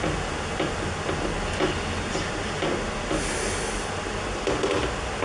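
Irregular small clicks and ticks of screws and metal parts being handled and tightened inside a computer case, a few every second, the loudest cluster near the end. A short faint hiss near the middle.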